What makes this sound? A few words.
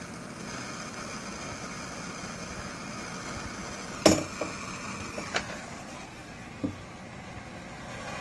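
propane torch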